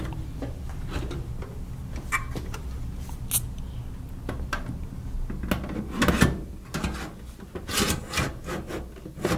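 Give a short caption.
DVD drive and steel PC case parts being handled: scattered sharp clicks and knocks with scraping and rubbing as the drive is worked into the case's front drive bay.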